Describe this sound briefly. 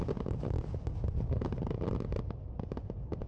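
A fireworks barrage: many aerial shells bursting in quick succession, the bangs overlapping into a dense, continuous stream of booms and crackling.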